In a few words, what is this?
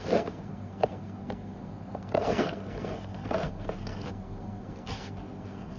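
handling noise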